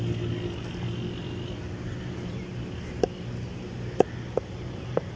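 Open-air ambience with a low steady hum. In the second half there are four short, sharp knocks at uneven spacing.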